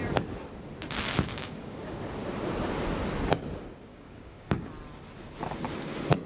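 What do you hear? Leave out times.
Aerial fireworks display: a rapid, irregular series of sharp bangs from shells bursting, with stretches of crackling and several high whistles falling in pitch.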